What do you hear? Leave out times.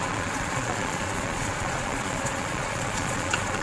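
Dried anchovies frying in hot oil in a wok: a steady sizzle.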